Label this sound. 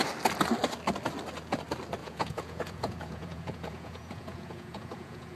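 horse hooves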